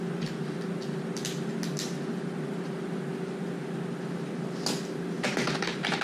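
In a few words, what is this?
keyboard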